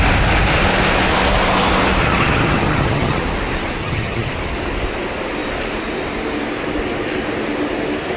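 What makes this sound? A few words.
turboprop aircraft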